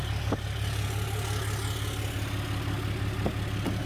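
6.7-litre Cummins inline-six turbo diesel in a 2008 Dodge Ram 2500 idling steadily with a deep, even rumble. It runs through a 4-inch MBRP turbo-back exhaust with no tip, with the DPF and EGR deleted.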